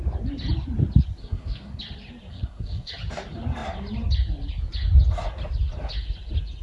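Songbirds chirping and singing in short, overlapping high phrases, over a low rumble.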